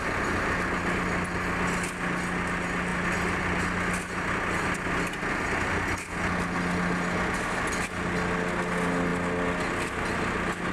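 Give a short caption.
An engine running steadily at idle, with occasional light metallic clinks from a hand wrench on the track shoe bolts.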